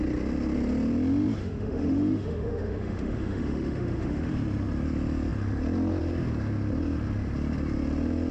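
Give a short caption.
Dirt bike engine running as it is ridden along a dirt track, its note rising and falling as the throttle is opened and eased off, with a few brief revs.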